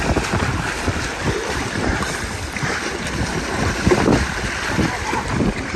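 Sea water rushing and churning past the stern of a moving sailing yacht as swimmers are towed through the wake on a line, with wind buffeting the microphone. The water noise swells briefly louder about four seconds in.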